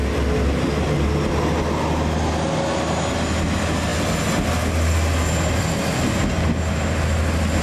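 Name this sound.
diesel train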